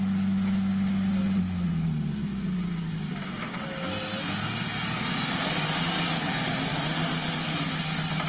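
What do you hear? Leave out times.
Nissan Patrol's engine held at steady high revs in the mud.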